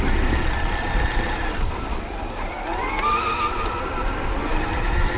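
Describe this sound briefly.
Traxxas X-Maxx RC monster truck's brushless electric motor and gear drivetrain whining, rising and falling in pitch as the throttle is worked, over a low rumble from the truck bouncing across rough ground.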